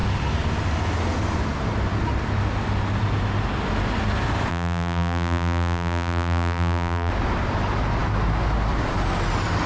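Road traffic on a city street: a car and then a city bus drive past, a steady low rumble of engines and tyres that grows slightly louder near the end.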